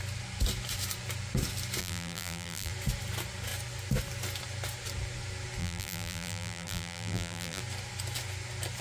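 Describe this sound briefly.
Scattered soft clicks and taps of small plastic bags of diamond-painting drills being handled and laid out on a table.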